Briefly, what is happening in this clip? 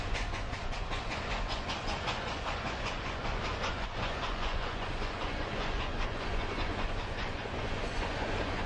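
Long freight train of covered grain hoppers rolling past at close range, steady wheel noise and clickety-clack over the rail joints.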